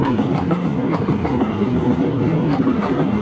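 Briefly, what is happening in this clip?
Freight train of empty flatcars rolling past, a steady clatter of wheels over the rail joints.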